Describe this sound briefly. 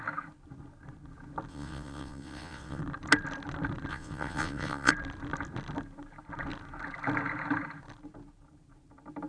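Water slopping against the hull of a small sailing dinghy.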